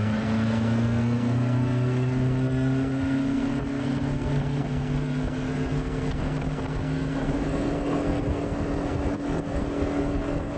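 Mercury outboard motor accelerating hard on a boat under way, its engine pitch climbing steadily for several seconds and then holding high, over a rush of wind and water.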